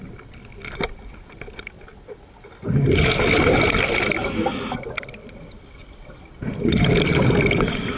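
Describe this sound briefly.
Scuba breathing through a regulator underwater.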